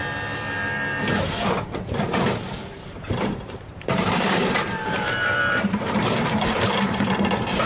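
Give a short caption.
Clicks and knocks of the van's rear doors and the lift trolley being handled.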